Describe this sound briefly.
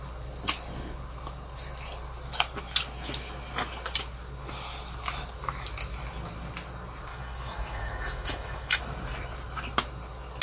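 Eating sounds: chewing and scattered light clicks of wooden chopsticks against a stainless steel pot.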